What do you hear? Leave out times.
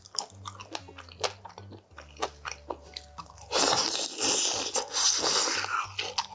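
Close-miked biting and chewing of oven-roasted chicken wings, with crunching and wet mouth sounds in a quick, uneven run.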